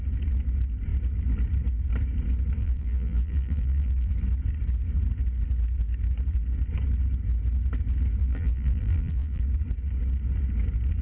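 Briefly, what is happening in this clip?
Loud, steady low rumble of wind and road vibration on the microphone of a camera being ridden along a rough towpath, with scattered knocks and rattles from the bicycle and its mount.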